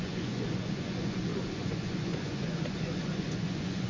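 Steady cabin noise inside a Boeing 777-200 heard from a window seat near the tail: a low engine hum with a constant rushing noise over it.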